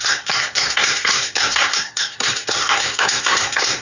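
Rapid hammer blows on a steel hook bar hooked into a motorcycle silencer's perforated baffle tube, sharp metallic clinks about four a second, driving out the rust-jammed baffle.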